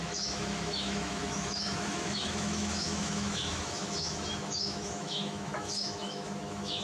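Short, high chirping calls, each sliding down in pitch, repeating about twice a second over a steady low hum.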